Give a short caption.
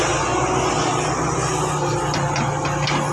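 Diesel engines of heavy earthmoving machines running steadily under load.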